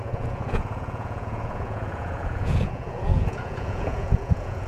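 Motorcycle engine idling with a steady low rumble, with a few dull knocks.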